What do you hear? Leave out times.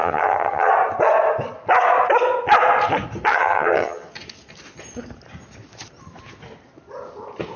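A dog whining and yipping in bursts.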